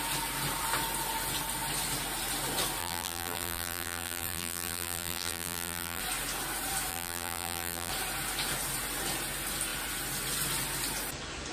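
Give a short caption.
Shower spray running steadily onto hair and skin as shampoo lather is rinsed out.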